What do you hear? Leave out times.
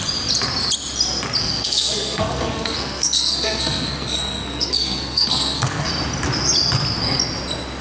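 Basketball game sounds in a gym: a ball bouncing on the hardwood floor, sneakers squeaking in many short high chirps, and players' voices calling out.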